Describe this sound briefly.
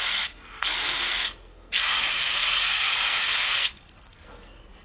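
Aerosol brake cleaner sprayed in repeated hissing bursts into the oil passages of a BMW S54 VANOS valve body to flush out debris.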